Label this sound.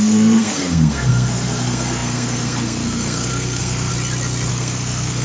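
car engine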